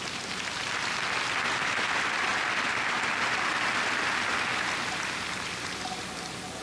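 A congregation applauding: a faint wash of clapping that swells for a couple of seconds, then dies away.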